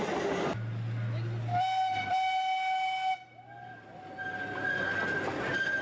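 An Amtrak passenger train rolling past, cut off abruptly about half a second in. Then a miniature ride-on train's whistle blows once for about a second and a half over a low steady hum, and a thinner high tone sounds near the end.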